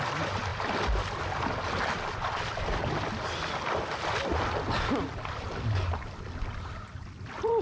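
Water splashing and sloshing as someone swims, with one short high-pitched call near the end.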